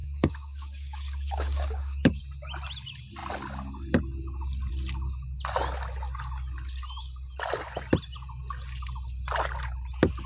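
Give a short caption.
Water sloshing and trickling as a bamboo pole is worked through a lake from a small boat, with many short sharp knocks scattered throughout, over a steady low rumble.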